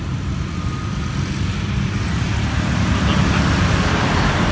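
Steady low rumble with hiss, slowly growing louder.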